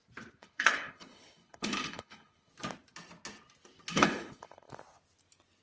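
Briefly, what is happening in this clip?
Old carved walnut-wood cupboard door and its broken pattern lock being handled: a string of wooden knocks and rattles.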